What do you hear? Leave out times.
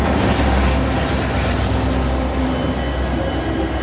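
Norfolk Southern manifest freight train rolling past: a steady rumble of wheels on rail with many clicks and clatter from the cars.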